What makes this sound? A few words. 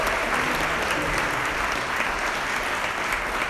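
applause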